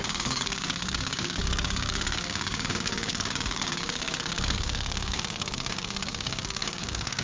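Pneumatic rock drills and a jackhammer hammering into rock: a fast, continuous rattle of blows.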